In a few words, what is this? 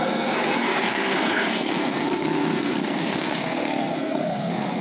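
race car engines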